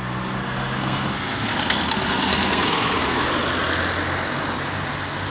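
Road traffic: motor vehicles running with a steady low engine hum, and tyre and engine noise swelling as a vehicle passes about two seconds in, then easing off.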